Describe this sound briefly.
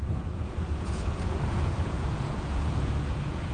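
Inside a KTM-19 tram car on the move.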